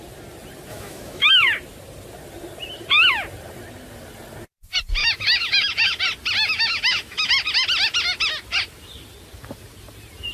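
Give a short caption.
Crake (tikusan) calling.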